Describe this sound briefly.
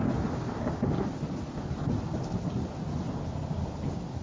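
A deep rumble of thunder dying away steadily.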